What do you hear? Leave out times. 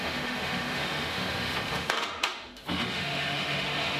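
Electric reversible dough sheeter running steadily.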